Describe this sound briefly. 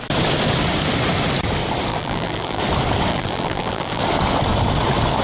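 Mountain stream running over rocks.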